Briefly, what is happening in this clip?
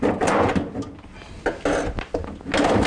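Plastic clicks, knocks and scraping as a refrigerator's back panel is pushed and seated into place.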